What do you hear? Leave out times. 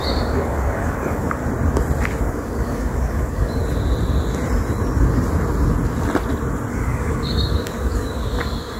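Honeybee swarm buzzing as a steady hum while the bees are shaken down into a cardboard box, the buzz slowly fading, with a few light knocks.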